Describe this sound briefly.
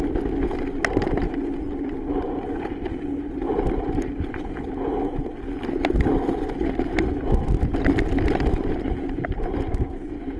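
Norco Range 7.1 full-suspension mountain bike riding fast over rough dirt singletrack: steady tyre and trail rumble with frequent sharp clicks and knocks as the bike rattles over bumps.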